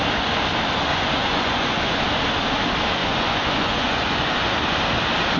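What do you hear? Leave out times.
Steady, unbroken roar of a mudslide: muddy water, earth and rocks pouring down a steep hillside.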